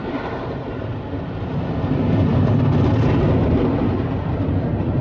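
Jet noise from a CF-18 Hornet fighter flying past overhead: a broad, steady rumble that dips and then swells again about halfway through.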